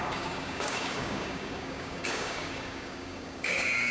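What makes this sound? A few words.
buzzer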